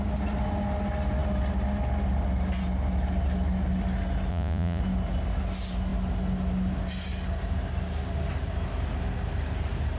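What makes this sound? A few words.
freight train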